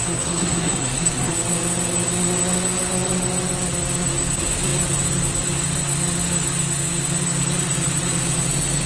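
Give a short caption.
Eight brushless motors and 10-inch propellers of a 3D-printed octocopter buzzing steadily in flight, heard from its onboard camera, with a thin high whine above the hum.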